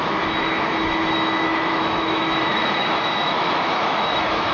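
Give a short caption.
Airbus A350-900's Rolls-Royce Trent XWB jet engines running at taxi power: a steady rushing noise with a high, even whine laid over it.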